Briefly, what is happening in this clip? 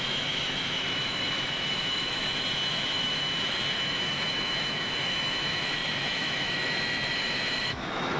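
Hawker Hunter's single Rolls-Royce Avon jet engine running as it taxis: a steady high-pitched turbine whine over a broad roar.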